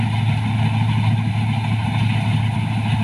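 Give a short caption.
Rice combine harvester's engine running steadily at working speed while it harvests, a low droning hum.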